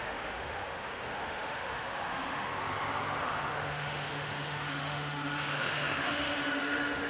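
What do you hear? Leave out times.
Road traffic passing.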